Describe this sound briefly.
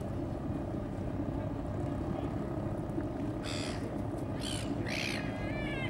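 Black-headed gulls calling.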